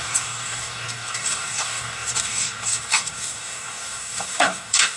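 Light scattered ticks and clicks of a hand tap in a T-handle tap wrench, an M10 x 1.5 tap cutting threads into a steel truck frame hole. Near the end come two sharp knocks about half a second apart, the loudest sounds.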